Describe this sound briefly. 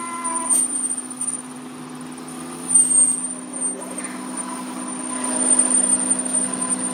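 Metal lathe cutting a steel gear shaft, the tool giving off a steady, pitched ringing whine as it cuts.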